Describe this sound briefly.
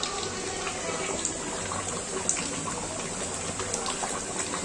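Thick butter chicken gravy bubbling at a boil in a large metal pot: a steady hiss with many small pops.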